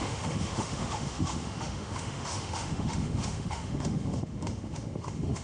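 Shod hooves of a carriage horse clip-clopping on a wet paved street in an even rhythm of about four strikes a second, over a low rumble.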